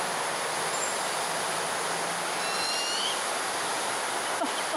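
Buffy fish owl fledgling giving a single rising, high-pitched begging call about halfway through, calling to be fed by its parents. Steady insect hiss underneath, and two short clicks near the end.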